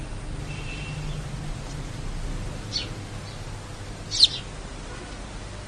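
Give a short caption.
House sparrows chirping.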